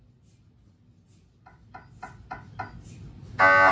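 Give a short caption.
GE Signa Excite 1.5T MRI scanner running an axial T2 FLAIR brain sequence.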